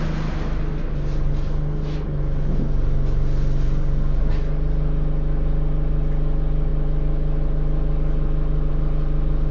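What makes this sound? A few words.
bus engine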